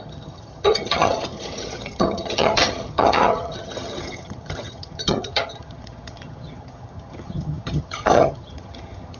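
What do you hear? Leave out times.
A metal rake scraping and clinking lump charcoal across the steel floor of an Argentine grill's firebox, spreading the burning coals under the cooking grate, in a run of separate scrapes and clinks.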